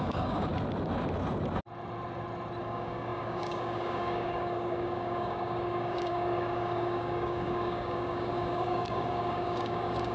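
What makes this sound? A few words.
diesel locomotive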